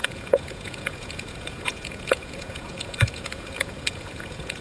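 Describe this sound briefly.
Underwater ambience on a coral reef through a GoPro's waterproof housing: a quiet, muffled wash scattered with sharp clicks and crackles, a few of them much louder than the rest.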